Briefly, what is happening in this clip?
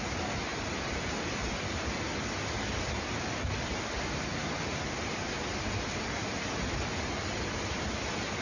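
Steady, loud hiss like static or rushing water, unchanged throughout, with a few soft low thumps scattered through it.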